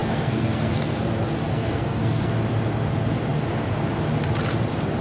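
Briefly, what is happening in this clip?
ShinMaywa US-2 flying boat's four turboprop engines and propellers running in a low pass, a steady low propeller hum with no change in loudness.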